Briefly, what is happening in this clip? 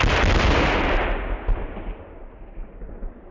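Long chain of firecrackers going off.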